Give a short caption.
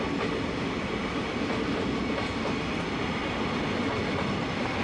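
A train of empty open freight wagons rolling past: a steady rumble and rattle of steel wheels on the rails, with occasional sharp clicks and knocks.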